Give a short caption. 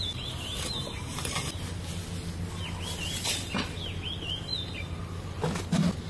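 Weeds being pulled and rustled by hand.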